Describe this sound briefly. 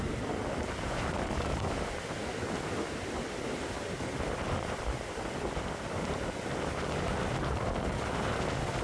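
Blizzard wind buffeting the microphone: a loud, low rumbling rush that swells and eases in gusts.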